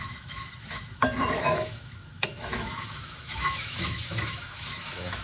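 A wooden spatula stirs and scrapes roasted peppercorns around a cast iron skillet, in irregular rustling, scraping strokes with an occasional sharp click of wood on the pan.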